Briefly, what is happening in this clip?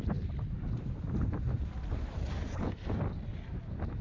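Wind buffeting the microphone of a camera worn while skiing fast through moguls.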